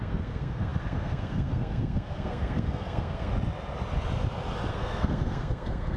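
Airbus A319 jet airliner on landing approach, its engines giving a steady low rumble mixed with gusty wind buffeting on the microphone.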